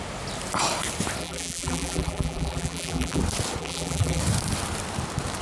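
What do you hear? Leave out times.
Scattered small metallic clicks, knocks and scrapes of locking pliers gripping and twisting a seized, rounded-out screw in an aluminium tailgate hinge, which is refusing to turn.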